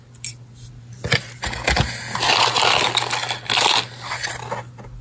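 Hands rummaging through loose metal costume jewelry in a cardboard shipping box: a run of rustling and small clattering that starts just after a second in and is loudest near the end.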